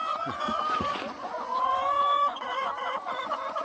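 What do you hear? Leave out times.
A flock of hens clucking continuously, many calls overlapping.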